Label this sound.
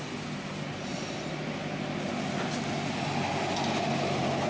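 engine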